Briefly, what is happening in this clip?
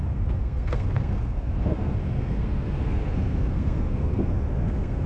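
Steady wind rumble on the microphone of a camera mounted outside a Ford Bronco Wildtrak driving a dirt track, with the truck's running noise beneath.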